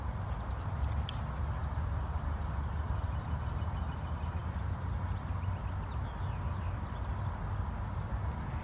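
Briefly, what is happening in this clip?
Outdoor ambience dominated by a steady low rumble of wind on the microphone.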